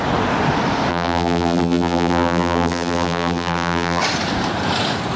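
Road traffic on a busy street: a steady, loud rumble and hiss of vehicles, with a few faint clicks in the second half.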